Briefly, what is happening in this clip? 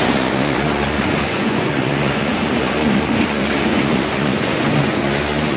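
A boat under way across open water: a steady rush of wind buffeting the microphone and water against the hull, over the low drone of the boat's engine.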